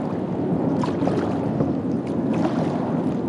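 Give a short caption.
Kayak moving over calm water: soft water noise and small irregular drips and splashes against the hull, over a steady low hum.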